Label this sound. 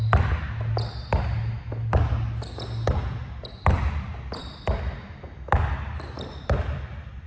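basketball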